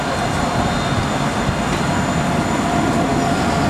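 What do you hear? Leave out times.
An Alstom Citadis low-floor tram passing close by on its track: a steady rumble of wheels on rail with a faint steady whine above it. It grows a little louder as the tram goes past.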